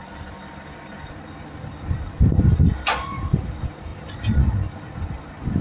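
Truck-mounted crane's engine running while it lifts a container on chains. There is a steady low hum at first, then loud, uneven low rumbling swells from about halfway in, with a brief falling squeal among them.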